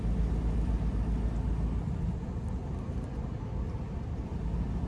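Steady low engine and road rumble heard inside the cab of a semi truck cruising at highway speed.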